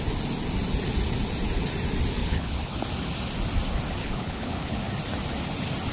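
Wind rumbling unevenly on the microphone over a steady hiss.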